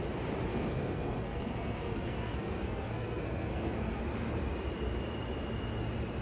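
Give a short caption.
New York City Subway train running through an underground station.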